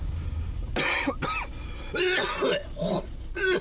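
A man coughing hard in a run of rough coughs, starting about a second in and coming in several fits, over the low hum of a car's engine inside the cabin.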